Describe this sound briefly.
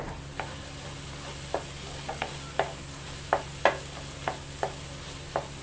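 Grated carrots frying in ghee in a nonstick kadai, stirred with a spatula.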